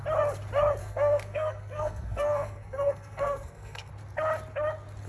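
Gun dogs barking as they run a rabbit's track: short, pitched yelps repeated about three a second, with a brief break about four seconds in.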